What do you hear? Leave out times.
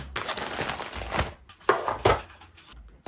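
Plastic bags of soil crinkling and rustling as they are handled and set down on a wooden table, with several knocks and taps of objects being placed.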